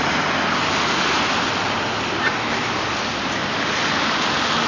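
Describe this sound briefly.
Road traffic: cars and trucks driving through an intersection on wet pavement, with a steady wash of tyre and engine noise.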